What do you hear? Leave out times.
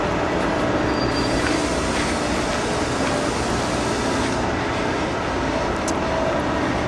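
Scheuchzer Grizzly 104 L rail-grinding train grinding the rails.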